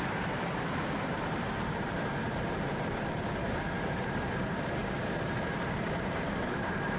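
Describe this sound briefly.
Steady road noise inside a car driving at freeway speed: an unbroken rumble of tyres and wind.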